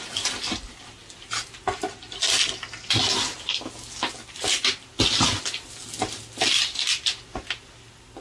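Potting soil being scooped and poured into a plastic pot around a repotted philodendron Birkin: an irregular run of scraping and rustling noises, the loudest about two seconds in.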